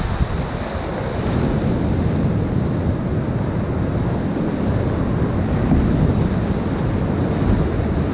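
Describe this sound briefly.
Loud, steady rush of whitewater rapids heard close to the water from a kayak.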